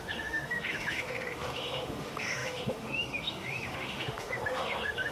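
White-rumped shama singing: a continuous run of quick, varied whistled phrases with rising and falling notes.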